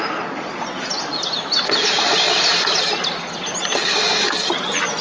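Small birds singing and chirping in quick, high, rising and falling phrases over a steady outdoor hiss, with three sharp clicks standing out above them.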